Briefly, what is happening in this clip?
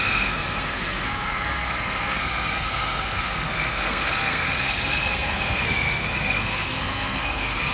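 High-speed electric fan motor of a cleaning machine running steadily, with a rushing air hiss and a whine that wavers slightly in pitch.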